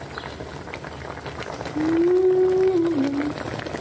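Pork steak with onions simmering in its sauce in a pan, a steady bubbling hiss. About halfway through, a voice hums one held note that steps down at the end.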